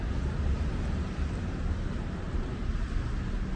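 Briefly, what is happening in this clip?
Steady street traffic on a rain-wet road: a low rumble of passing vehicles under an even hiss of tyres on wet asphalt.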